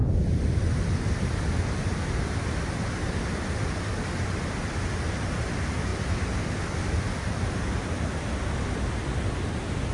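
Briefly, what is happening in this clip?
Steady rush of a mountain waterfall, white water cascading down over boulders.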